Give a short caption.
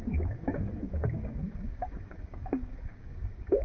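Australian shepherd blowing bubbles into shallow water with its nose, slowed down: faint low gurgling with scattered bubble pops and drips.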